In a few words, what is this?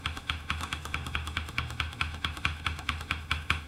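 computer keyboard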